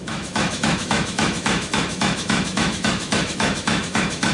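Power hammer striking a red-hot steel bar in a steady run of heavy blows, about four a second, starting just after the beginning.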